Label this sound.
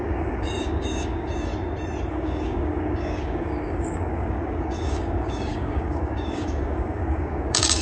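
bird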